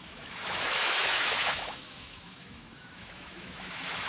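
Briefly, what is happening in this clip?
Small waves breaking and washing up a sandy beach on a calm sea, each one a rush of surf that swells and fades.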